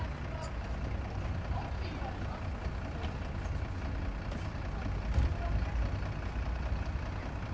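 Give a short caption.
City bus diesel engines running at a stop, a low steady rumble.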